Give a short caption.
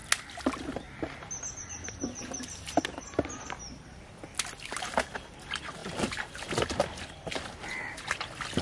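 Small splashes and sloshing of water at the edge of a muddy pond as a plastic basin is handled, among many short knocks and rustles.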